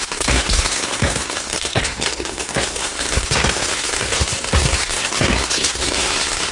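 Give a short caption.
Firework fountain burning: a steady hiss of spraying sparks, dense with sharp crackles and pops throughout.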